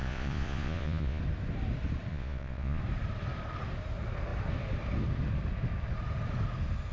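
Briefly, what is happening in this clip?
Electric skateboard riding fast on asphalt: a steady rush of wind over the microphone and rolling wheels, with a faint high motor whine that rises slightly in pitch at times and fades in and out.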